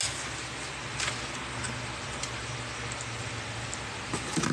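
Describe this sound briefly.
Scattered taps and scrapes of a cat's paws and head against a cardboard box flap.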